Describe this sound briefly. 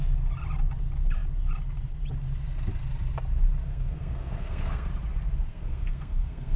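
Steady low rumble of a car driving, heard from inside the cabin: engine and tyre noise with a few faint clicks and rattles.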